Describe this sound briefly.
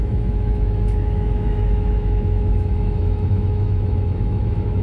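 Cabin noise of an Airbus A320-family airliner rolling down the runway after touchdown: a loud, steady low rumble of engines and wheels with a steady hum over it.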